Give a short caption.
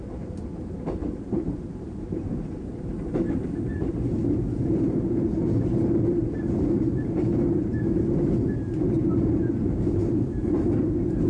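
Taiwan Railway EMU400 electric multiple unit running, heard from inside the car.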